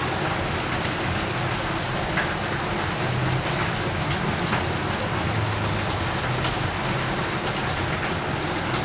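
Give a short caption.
Heavy rain falling steadily, an even hiss without a break.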